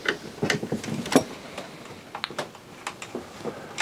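Irregular light clicks and taps of hand tools and parts being handled in the opened CD player's chassis, with one sharper knock a little over a second in, as a screwdriver is set to the transformer's mounting screw.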